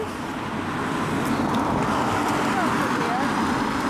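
A car passing close by, its tyre and engine noise swelling to a peak about halfway through and easing off as it moves away.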